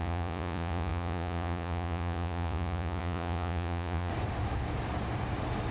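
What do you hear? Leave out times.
Diesel engine of a JR Shikoku 2000 series tilting diesel railcar idling steadily with the train at a standstill, a low, even rumble.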